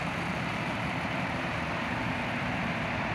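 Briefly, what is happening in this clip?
Yanmar AW6120 combine harvester's diesel engine running steadily while its auger unloads harvested rice into a truck.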